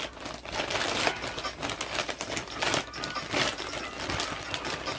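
Plastic poly mailer bag being cut and pulled open by hand, a run of irregular crinkles and rustles of the thin plastic.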